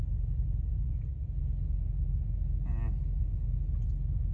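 Steady low rumble of an idling truck engine. A brief wavering hum of a man's voice comes about three seconds in.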